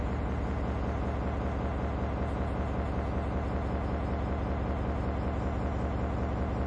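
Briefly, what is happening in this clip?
A steady, low mechanical drone with a fine, even pulse, running unchanged throughout.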